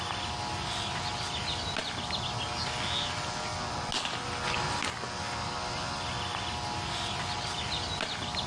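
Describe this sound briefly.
Softballs smacking into a catcher's leather mitt.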